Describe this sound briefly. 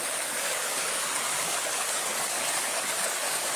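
Water rushing between boulders in a rocky stream, a steady rush that slowly grows louder.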